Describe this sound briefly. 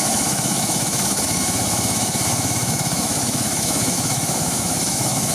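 Bell Boeing V-22 Osprey tiltrotor running on the ground at warm-up, its two Rolls-Royce AE 1107C turboshaft engines driving both proprotors: a loud, steady rush with a fast, even blade beat and a faint high turbine whine.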